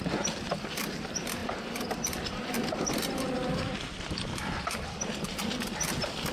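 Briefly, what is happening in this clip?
Samebike LO26 electric folding bike clattering and rattling over a rooty dirt trail: irregular sharp knocks and clicks over a steady rumble of tyres on the dirt.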